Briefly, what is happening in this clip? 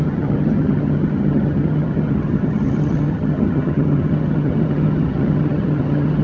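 Steady cabin drone of a Boeing 737-800 in flight, a low, even rush of engine and airflow noise, with a few faint ticks now and then.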